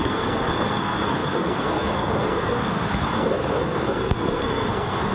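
Voyager 2 Plasma Wave Subsystem (PWS) recording played as sound: a loud, dense rumbling hiss full of crackles, with a steady high tone above it and one sharper click a little before the end.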